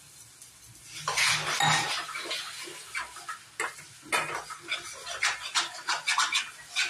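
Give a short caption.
Metal spatula scraping and clinking against a stainless steel kadai as thick semolina and wheat-flour halwa is stirred, in quick irregular strokes.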